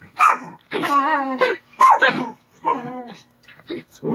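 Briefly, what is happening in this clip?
Small dog growling and barking in play, in many short bursts, some with a wavering pitch.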